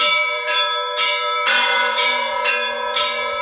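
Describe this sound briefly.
Orthodox church bells ringing a zvon.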